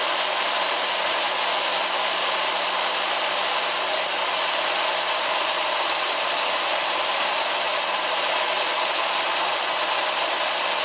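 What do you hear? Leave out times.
Eight small 12 V DC motors driving a 3D-printed plastic gear train, running with a steady high whir and hiss while the gearbox winds up a heavy load of about 78 kg.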